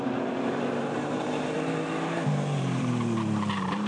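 Several racing stock car engines running at once. About two and a half seconds in, a nearer car's engine comes up loud and falls in pitch as it goes by.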